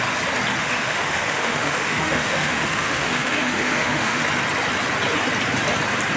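Steady hiss of water running and trickling in a fish-farming tank of African catfish.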